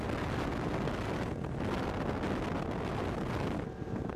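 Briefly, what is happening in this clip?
Small motorboat under way at speed: a steady engine drone beneath heavy wind buffeting on the microphone and the rush of water along the hull through chop.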